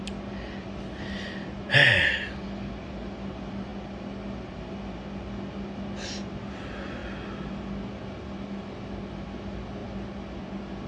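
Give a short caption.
Steady room hum with a constant low tone, like a fan or air conditioner running in a small room.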